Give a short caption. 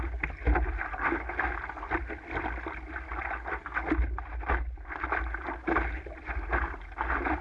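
Water splashing and slapping against the nose of a stand-up paddleboard as it is paddled, with irregular splashes from the paddle strokes, picked up close to the waterline. A low rumble runs underneath.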